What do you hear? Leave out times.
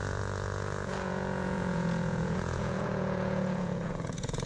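Minibike engine running hard as the bike is ridden, its pitch climbing and dropping again several times, with wind rushing over the microphone.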